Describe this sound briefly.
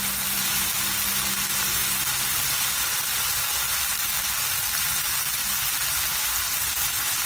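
Diced mixed vegetables (carrots, peas and corn) sizzling quietly and steadily in a wok.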